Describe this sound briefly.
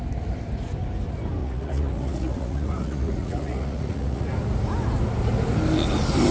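Busy city street ambience.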